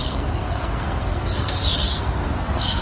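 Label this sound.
bird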